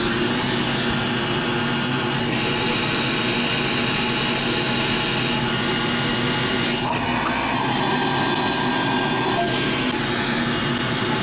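Steady, faint airy hiss at a soldering bench while a small capacitor is soldered onto an SSD board, with two faint ticks, one at the start and one about seven seconds in.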